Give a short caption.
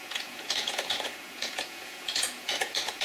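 Computer keyboard typing.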